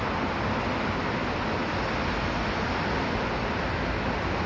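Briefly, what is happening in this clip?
Steady roar of distant traffic: an even hiss with a low rumble underneath, unchanging throughout.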